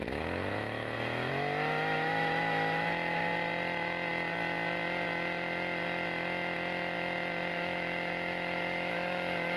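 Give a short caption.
Small 20 cc Maruyama brushcutter's two-stroke engine running.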